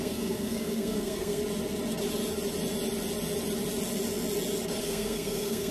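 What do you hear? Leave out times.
Laser engraving machine running steadily as its beam ablates the black epoxy off a memory chip: a constant machine drone with a steady low hum.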